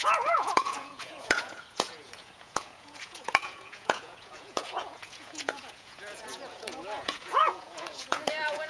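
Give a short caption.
Pickleball play: sharp pops of paddles hitting the hollow plastic ball and the ball bouncing on the hard court, irregular and repeated throughout, with voices in the background.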